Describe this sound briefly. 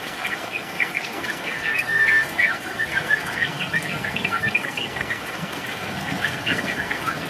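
Yellow-vented bulbul singing bursts of rapid chattering notes again and again, over the steady hiss of heavy rain.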